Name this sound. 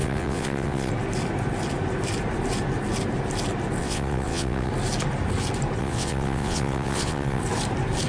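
cat licking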